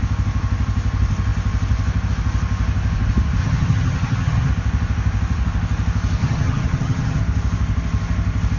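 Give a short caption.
Steady motor drone of a powered sprayer running, with the hiss of liquid misting from a spray gun onto a fan housing.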